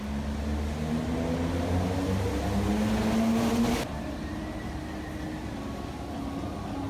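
A vehicle accelerating along a wet street, its engine note rising and growing louder with a swelling hiss, cut off abruptly about three and a half seconds in. A steady, quieter traffic hum follows.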